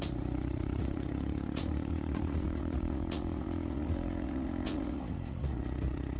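Honda Monkey 125's single-cylinder engine, fitted with an aftermarket outex muffler, running steadily under way; its note dips briefly about four and a half seconds in and then picks up again, with a few short sharp clicks along the way.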